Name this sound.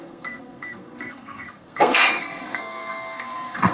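car indicator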